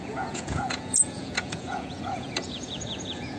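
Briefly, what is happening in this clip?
Female bananaquit calling.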